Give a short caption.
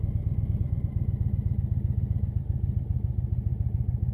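Indian V-twin cruiser motorcycle engine running on the move at low speed.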